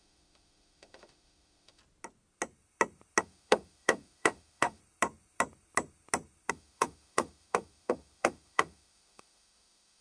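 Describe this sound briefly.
Hammering on wood: a single knock.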